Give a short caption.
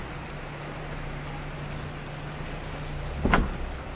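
Downpour falling steadily in a thunderstorm, an even hiss of rain.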